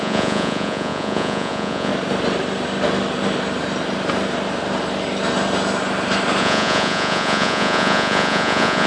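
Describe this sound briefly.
Handheld hot-air heat gun running steadily while welding canvas: a constant hum and rush of blown air.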